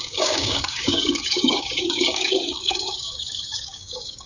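Well water poured from a galvanized metal bucket into a large plastic water jug, the stream splashing and gurgling into the jug's neck, weakening near the end.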